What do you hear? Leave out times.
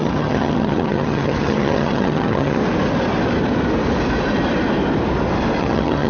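Union Pacific freight train's cars (centerbeam flatcars, boxcars, tank cars) rolling past close by, the wheels rumbling and clattering steadily on the rails.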